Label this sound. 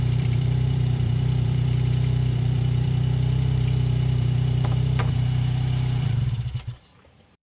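car engine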